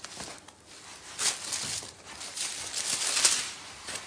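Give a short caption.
Paper and saree cloth rustling and crinkling as hands unfold a folded saree and lift out its packing paper.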